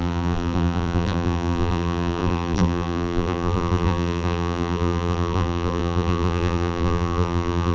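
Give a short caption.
JCB backhoe loader's diesel engine running under load while the machine digs and moves. The engine note swells and eases with the work.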